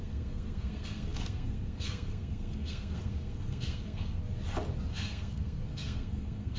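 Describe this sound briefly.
Large kitchen knife slicing through a head of cabbage and knocking against the cutting board.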